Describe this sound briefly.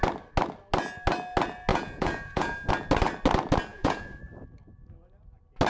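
Rapid handgun fire at steel plate targets.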